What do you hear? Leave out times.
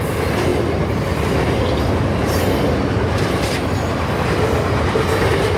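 Freight train of double-stacked container wagons passing close by: steady, loud rumble of steel wheels on the rails, with scattered sharp clicks and clatters from the wagons.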